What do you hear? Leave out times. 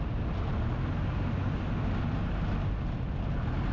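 Piper J3 Cub's 65-horsepower engine and propeller running steadily, heard from inside the cockpit with wind noise, through a wheel landing and roll-out on the runway.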